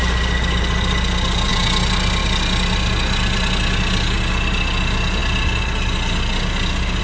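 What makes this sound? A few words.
dog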